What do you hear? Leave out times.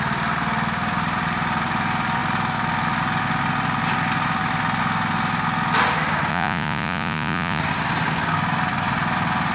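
Merry Tiller's small petrol engine running steadily under load as the tiller works the garden soil.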